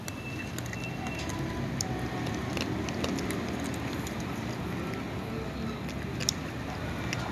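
Cats crunching dry kibble, with short crisp clicks scattered through, over a steady low rumble like an engine running nearby.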